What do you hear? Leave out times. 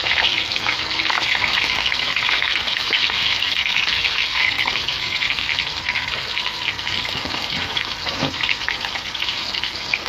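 Hot dogs sizzling in hot oil in an aluminium wok.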